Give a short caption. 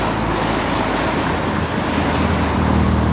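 Traffic passing on a wet road.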